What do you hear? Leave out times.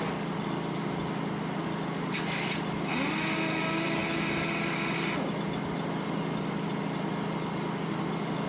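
Sawmill machinery running steadily, the big circular head saw spinning and the belt conveyor moving, a constant hum.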